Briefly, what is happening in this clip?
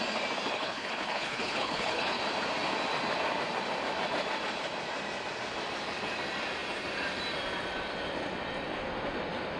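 Freight train of tank cars and covered hopper cars rolling past close by: a steady, loud noise of steel wheels on rail with clickety-clack over the rail joints.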